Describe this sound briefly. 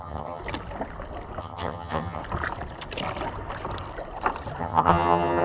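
Kayak paddle strokes in calm lake water.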